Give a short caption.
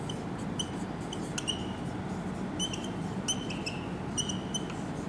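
A marker squeaking against a whiteboard as words are written: a dozen or so short, high squeaks at irregular intervals, over a steady room hiss.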